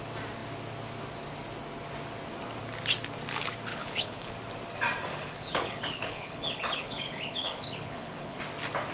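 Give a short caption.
Insects chirring in a steady, high, even drone.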